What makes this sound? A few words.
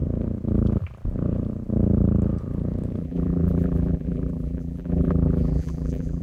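kitten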